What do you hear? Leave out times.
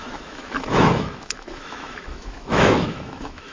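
A mountain biker breathing hard on a steep climb.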